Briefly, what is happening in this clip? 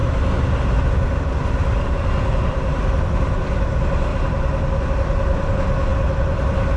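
Semi truck driving at a steady speed: the constant drone of its engine and road noise, with a steady hum running through it.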